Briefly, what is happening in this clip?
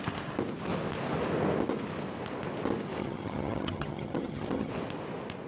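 Fireworks display.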